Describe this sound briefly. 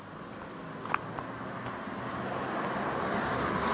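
A car passing along the street.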